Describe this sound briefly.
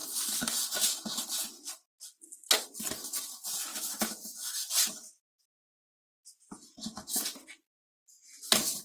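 Thick printed postcards being handled: picked up, slid against each other and laid down on paper calendars, in several bursts of paper rustling and scraping with a few sharp taps.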